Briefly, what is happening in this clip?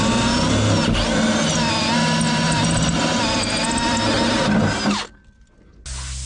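A power tool running in two goes.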